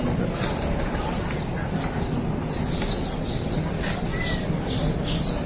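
Small birds chirping, a rapid run of short, high, downward-sliding chirps, several a second, thickening toward the end.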